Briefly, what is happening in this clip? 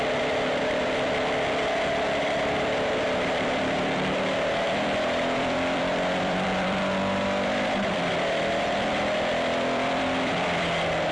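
Race car's engine running hard, heard from inside the cabin. Its pitch climbs and falls repeatedly.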